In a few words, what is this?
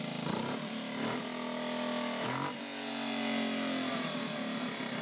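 moped engine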